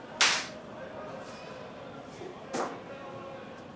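Two short papery swishes about two seconds apart, the first the louder: sheets of a document being picked up and handled.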